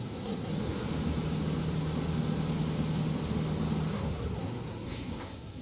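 Toilet paper and kitchen towel production line running, its machinery giving a high whine over a low hum. The whine climbs in pitch at the start, holds steady, then falls away near the end, with a short sharp click shortly before the end.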